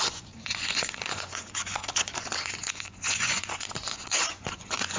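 Paper rustling and crinkling as a handmade paper surprise packet is unfolded and a paper cut-out marker is pulled out: a run of crisp crackles and rustles, with a few louder ones at the start and near the end.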